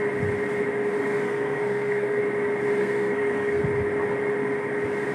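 Steady electrical hum, one unchanging tone over an even hiss.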